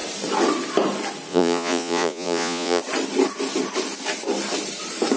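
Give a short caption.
Perforated metal ladle scraping and knocking against a metal pot while stirring a thick masala that is frying, over a steady sizzle.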